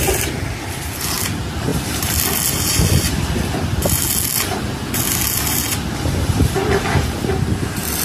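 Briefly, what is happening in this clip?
Metalworking machinery in a fabrication shop.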